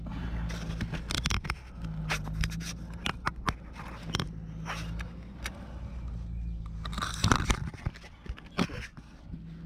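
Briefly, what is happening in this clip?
Irregular metal scraping, clicks and knocks as a pickup's loosened old muffler and exhaust pipe are worked free underneath the truck.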